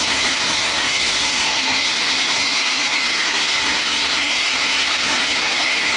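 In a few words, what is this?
sawmill saw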